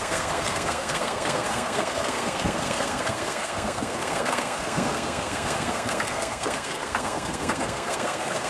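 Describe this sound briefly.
Steady rush of water streaming past the hull of a small sailboat heeled under sail, with small splashes.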